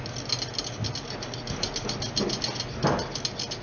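A rapid, irregular run of small mechanical clicks and ticks, with a louder knock about a second in and another just after three seconds, over a steady low hum.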